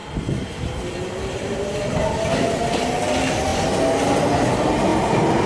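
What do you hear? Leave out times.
Seibu 20000 series electric train pulling away from a station: its traction motors whine in several tones that rise slowly in pitch as it gathers speed, over the rumble and clatter of wheels on the rails.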